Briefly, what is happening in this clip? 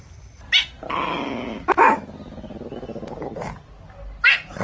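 A pet animal growling.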